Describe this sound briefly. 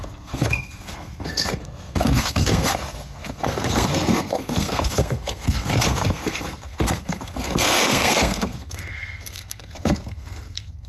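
Paper and cardboard packaging being handled: irregular tearing, crinkling and rustling of brown paper wrapping and a cardboard box.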